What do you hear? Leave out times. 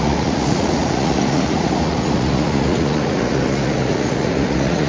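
Steady rushing of the Panjkora River's current over its stony bed, with wind noise on the microphone.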